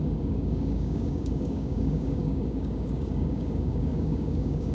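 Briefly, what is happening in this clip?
Airbus A320neo cabin noise in flight: a steady low rumble of engines and airflow heard from a seat over the wing.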